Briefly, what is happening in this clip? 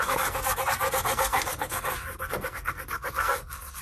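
Coloured pencils shading back and forth on paper over clipboards.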